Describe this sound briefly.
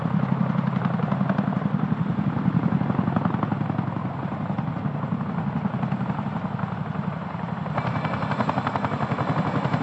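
CH-47 Chinook tandem-rotor helicopters hovering with sling loads: steady rotor and turbine noise with a fast blade chop.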